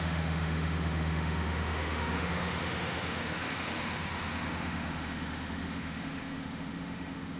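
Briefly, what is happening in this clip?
Two-car Class 165 diesel multiple unit pulling away.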